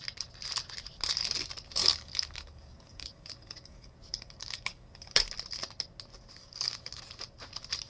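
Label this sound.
foil wrapper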